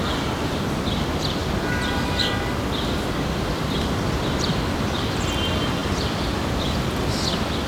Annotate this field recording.
Central Park, bird sounds and traffic.